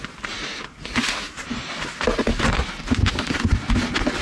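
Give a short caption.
Hands feeding thin wires through a car's opened centre console and handling its plastic trim: irregular rustling and crinkling with many small clicks and a few sharper knocks.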